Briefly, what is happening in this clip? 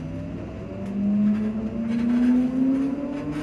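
Traction motors of a Class 334 Juniper electric multiple unit whining as the train accelerates.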